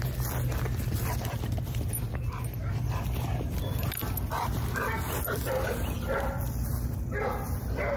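Footsteps of Nortiv 8 Armadillo hiking boots brushing through short grass on sandy ground, over a steady low rumble. From about four seconds in come several short pitched calls from an animal.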